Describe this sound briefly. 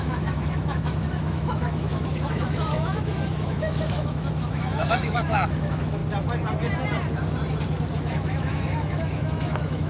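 Boat engine idling steadily at the quayside, a constant low hum, with people talking over it.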